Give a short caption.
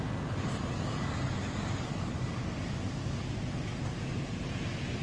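Steady road traffic noise, an even rush without distinct events.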